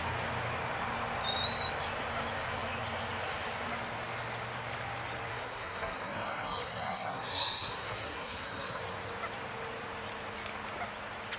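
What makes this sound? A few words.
songbird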